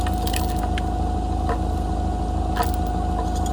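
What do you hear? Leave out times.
A steel chain clinks and rattles in irregular bursts as it is wrapped around a wooden fence post, over the steady hum of a Yale forklift's engine idling.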